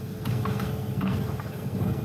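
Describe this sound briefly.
Computer keyboard being typed on in short, irregular runs of keystrokes with pauses between them, over a faint steady hum.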